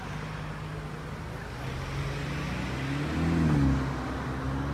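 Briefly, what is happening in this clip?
A motor vehicle passing on a nearby road.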